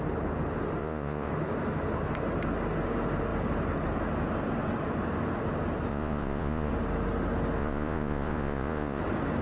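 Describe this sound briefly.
Ship diesel engines droning steadily, with a low rumble and a held hum.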